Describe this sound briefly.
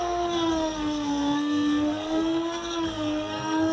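Small 530 W electric palm router (trim router) running at full speed while cutting a groove in a wooden board.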